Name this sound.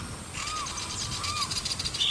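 bird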